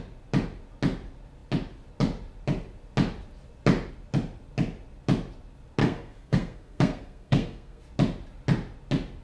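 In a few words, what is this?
drum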